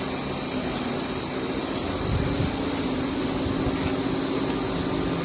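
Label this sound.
hum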